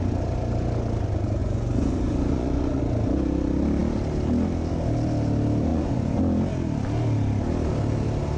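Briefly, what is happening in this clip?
Honda XR dirt bike's single-cylinder four-stroke engine running under way on a trail, its pitch stepping up and down as the throttle and gears change.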